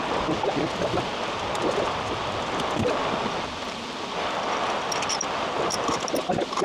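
Knocks and clatter of e-bike parts being handled during assembly: one sharp knock about three seconds in and a burst of clattering near the end, over a steady background hiss.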